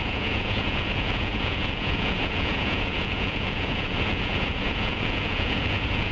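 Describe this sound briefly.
Light aircraft's engine and spinning propeller droning steadily in flight, with air rushing past, heard from inside the cockpit.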